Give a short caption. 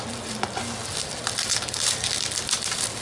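Plastic courier pouch and bubble wrap being cut open with scissors and handled: irregular crinkling and rustling with many scattered sharp crackles.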